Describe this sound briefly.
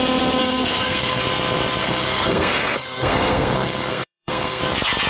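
Black MIDI playback: a MIDI file of millions of notes played through a sampled soundfont, thousands of notes at once blurring into a harsh, noisy wall of sound.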